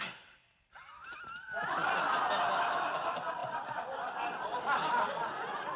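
A crowd laughing together. It starts after a short pause about half a second in, swells over the next second, then holds steady and loud.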